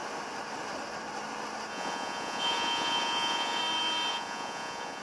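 A newly installed Wolo electric air horn on a motorcycle sounds one steady blast for just under two seconds, about two and a half seconds in, over steady wind and road noise from the moving bike.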